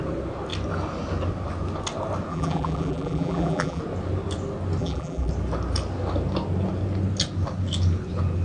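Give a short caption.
Close-up chewing and biting of sticky rice and spicy pork salad, with many small wet mouth clicks and crunches scattered throughout, over a steady low hum.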